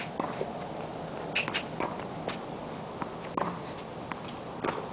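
Tennis ball being hit by rackets and bouncing on a hard court during a rally: sharp pops about every second and a half.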